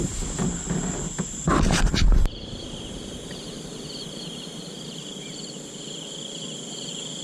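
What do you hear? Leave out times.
Irregular knocks and thumps of gear being handled in a small metal boat, over a steady high chirring of insects.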